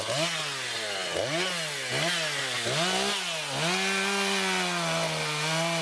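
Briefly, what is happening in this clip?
Echo CS-590 Timber Wolf two-stroke chainsaw cutting through a white oak log, engine held steady under load.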